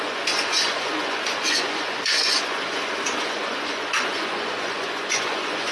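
Metal spoon clinking and scraping against a ceramic plate while scooping rice: a string of short sharp clinks, the loudest about two and a half seconds in, over a steady background hiss.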